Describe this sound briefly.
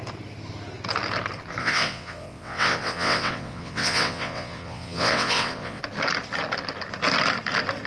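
Plastic toy vehicles handled and rolled on a wooden floor: short bursts of rattling plastic clatter.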